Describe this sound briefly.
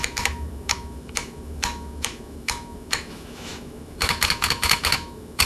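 Typing on a Drop Alt mechanical keyboard in stock form: quick runs of keystrokes broken by pauses and scattered single presses. Its stock plate-mount stabilizers rattle, with a ping on fast key releases, the sign that they need replacing.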